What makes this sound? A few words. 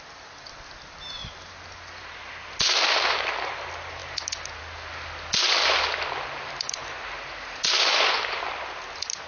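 revolver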